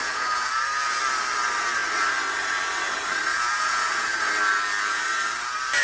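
Angle grinder cutting through the steel of a car's front frame, its whine wavering up and down in pitch as the disc bites and loads.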